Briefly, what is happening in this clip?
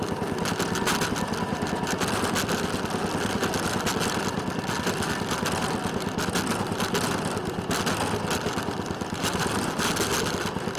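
Small engine of a rail motorcar (speeder) running steadily with a fast rattle as it travels along the track.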